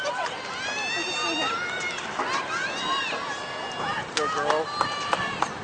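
Several voices shouting and cheering in long, high calls, with a few sharp claps or knocks from about four seconds in.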